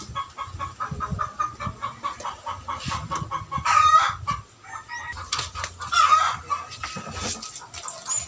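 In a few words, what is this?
chicken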